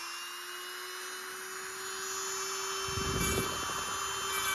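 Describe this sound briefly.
Handheld rotary tool with a small cut-off wheel running and cutting into a steel knife blade: a steady high whine with grinding hiss, its pitch sagging a little now and then.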